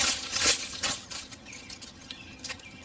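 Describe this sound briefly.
House sparrows hopping and pecking at sunflower seed among dry leaves: a run of small irregular crackles and rustles of leaves and seed hulls.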